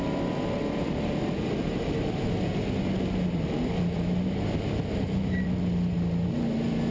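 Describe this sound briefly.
MGB GT V8 race car's Rover V8 engine heard from inside the cabin, running hard on track.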